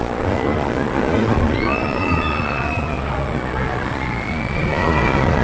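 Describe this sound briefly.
A roller coaster train rolling on steel track, a low rumble that grows louder as it approaches.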